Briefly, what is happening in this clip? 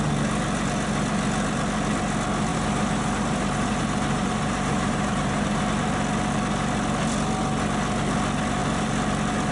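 John Deere 8420T track tractor's six-cylinder diesel engine running steadily.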